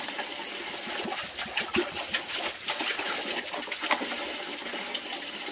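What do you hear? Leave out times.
Thin plastic bag crinkling and rustling in quick, irregular clicks as grilled fish are pushed off split-bamboo skewers into it, over a steady hiss.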